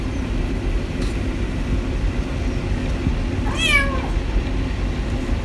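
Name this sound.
cat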